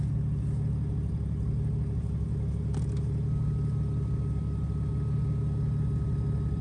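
Pickup truck's engine idling steadily at a charging idle, with a click about two and a half seconds in. A faint, steady high tone joins about a second later as the stereo is switched on.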